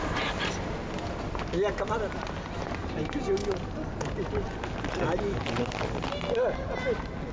Hautepierre, Strasbourg, France - Supermarché Auchan
enregistrement réalisé par l'atelier périscolaire SON de la maille Jacqueline (par Tatiana et Youssra)